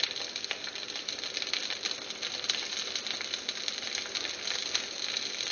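Sesame-coated prawns frying in hot peanut oil in a stainless steel pan: a steady sizzle with scattered crackles.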